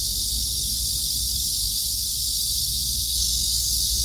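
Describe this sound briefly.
Cicadas singing in a steady, high-pitched chorus.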